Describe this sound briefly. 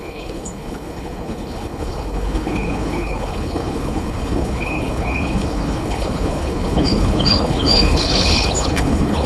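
Low rumble of a distant diesel freight train approaching, growing steadily louder.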